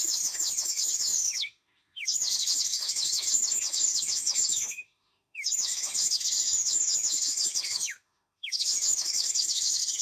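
Clay bird-shaped water whistle, filled with water, blown in four long breaths with short pauses between: each a high, rapidly warbling trill that sounds like many sparrows chirping together. The air and the water inside vibrate together to make the warble.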